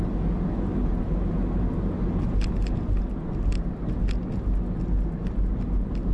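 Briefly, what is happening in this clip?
Car interior noise while driving at road speed: a steady low rumble of engine and tyres on the road, heard from inside the cabin.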